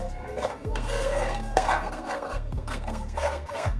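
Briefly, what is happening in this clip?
Metal spoon stirring thick spinach purée in a metal kadhai, scraping repeatedly and unevenly against the pan's bottom and sides.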